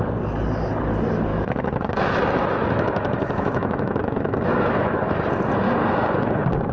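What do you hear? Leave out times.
T129 ATAK attack helicopter's rotor and turbines running steadily.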